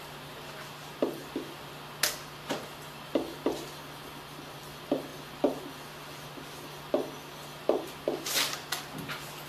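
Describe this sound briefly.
A pen tapping and knocking against a whiteboard while words are written: a series of short, irregular taps.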